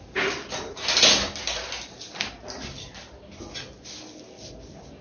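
Pattern-drafting tools handled on fabric over a wooden table: two short scrapes about a half and one and a half seconds in, then fainter light taps and rubs as a tape measure is moved aside and a plastic curve ruler is set down on the cloth.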